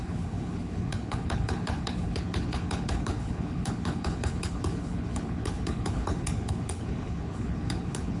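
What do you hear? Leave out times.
Knife blade tapping on an ostrich eggshell to crack it open.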